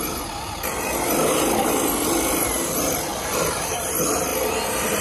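MST RMX 2.0 rear-wheel-drive RC drift car driving and sliding on concrete: its electric motor whines and its hard drift tyres scrub, growing louder about half a second in.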